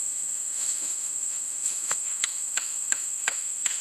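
A hatchet tapping a carved wooden wedge down into the split top of a green-wood mallet handle: a run of light, sharp knocks that come about three a second from about one and a half seconds in, over a steady high-pitched buzz.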